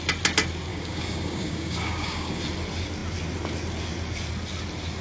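Steady low rumble with a few sharp clicks in the first half-second.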